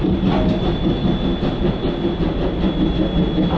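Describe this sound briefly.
Steam locomotive pulling away, its rhythmic exhaust chuffing and wheel noise fading as it leaves.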